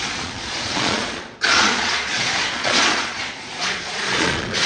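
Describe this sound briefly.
Hand trowel rubbing and scraping over wet concrete in repeated back-and-forth strokes, smoothing a freshly poured kitchen slab. The strokes are broken by a few short pauses.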